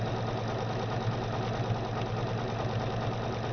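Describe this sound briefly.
Juki HZL-NX7 computerised sewing machine running steadily at speed, stitching an automatic keyhole buttonhole through curtain fabric with its buttonhole foot.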